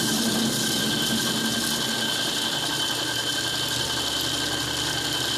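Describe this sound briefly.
Metal lathe running with its chuck spinning as a hand-fed cutting tool turns down a metal workpiece: a steady high whine.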